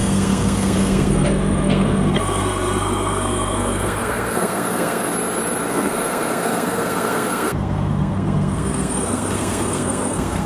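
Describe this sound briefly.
Steady workshop machinery noise: a constant low motor hum under a rushing hiss.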